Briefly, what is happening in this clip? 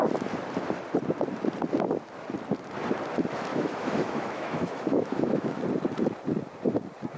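Strong gusty wind buffeting the camera microphone, a rough rumble broken by constant irregular crackles that swell and ease with the gusts.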